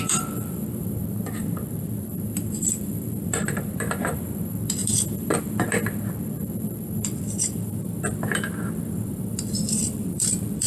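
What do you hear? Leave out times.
Scattered light metallic clicks, taps and scrapes from small sheet-metal fuel pans of jellied fuel being handled and slid into place under small boilers, with a knife blade knocking against them, over a faint steady hum.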